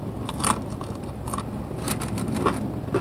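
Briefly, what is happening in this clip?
Bite into a crispy fried taco shell.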